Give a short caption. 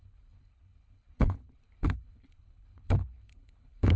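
Handling noise on a camera dipped in canal water: about six loud, irregular knocks and thumps against the camera over a low rumble.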